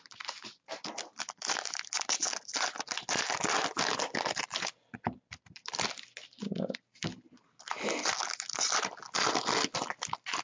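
Foil trading-card pack wrappers from 2014-15 Donruss basketball packs being torn open and crinkled by hand, in irregular crackly bursts with short pauses.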